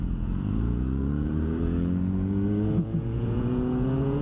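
Kawasaki Ninja ZX-6R inline-four engine pulling away from a stop, its pitch rising steadily as the bike accelerates, with a brief dip in loudness about three seconds in.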